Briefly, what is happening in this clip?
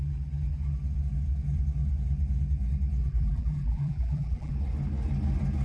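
Pickup truck engine idling steadily with a deep, even rumble, growing gradually louder.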